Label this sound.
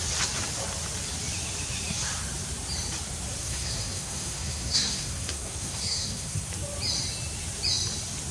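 bird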